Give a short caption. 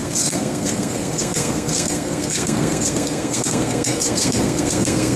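A small dog's claws clicking on a laminate floor as she walks about.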